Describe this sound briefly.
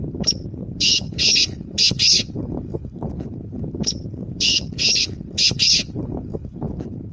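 Male black francolin calling.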